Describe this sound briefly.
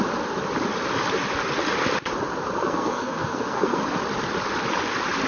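Shallow stream rushing steadily over a rocky riffle, with waders' boots sloshing through the water.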